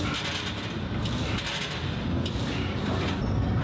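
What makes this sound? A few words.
Smith machine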